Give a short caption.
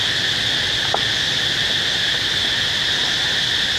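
Steady chorus of forest insects: a continuous high-pitched drone that never breaks.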